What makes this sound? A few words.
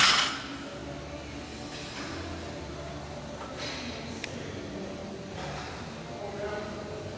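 barbell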